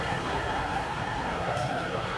Aly., Ln., Tonghua St. - Walking in a small alley
Walking in a small alley, There are nearby temple festivals
Sony Hi-MD MZ-RH1 + Sony ECM-MS907